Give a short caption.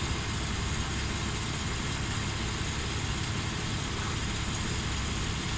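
Volvo B10BLE bus's diesel engine running steadily, heard from inside the passenger saloon with a low drone and an even hum of road and cabin noise.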